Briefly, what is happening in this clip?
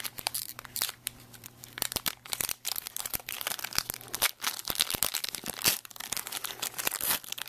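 Foil Pokémon booster pack wrapper being torn open and crinkled by hand: a dense, irregular run of crackling rips and crinkles.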